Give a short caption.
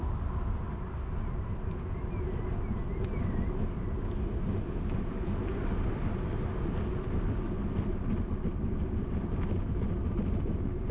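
Steady rushing noise of a bicycle ride along a paved bike path: wind on the microphone mixed with rolling tyre noise.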